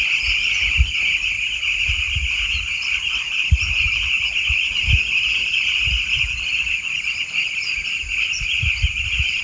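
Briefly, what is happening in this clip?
Steady, dense insect chorus, a continuous shrill trilling of crickets, with a fainter flickering chatter above it and irregular low thumps.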